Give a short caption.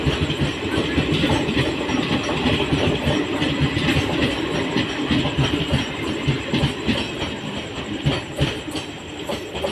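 Passenger express coaches rolling past, their wheels clattering steadily over the rail joints.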